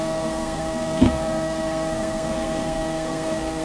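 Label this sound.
projector fan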